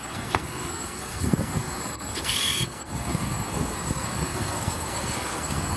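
Small DIY quadcopter's electric motors and propellers whining steadily as it flies, with wind buffeting the microphone. A brief high-pitched sound stands out about two seconds in.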